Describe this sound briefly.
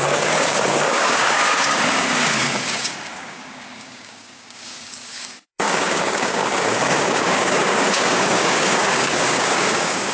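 Ford Raptor pickup driving along a snowy trail: the engine rises and falls in pitch under a heavy, steady rushing noise.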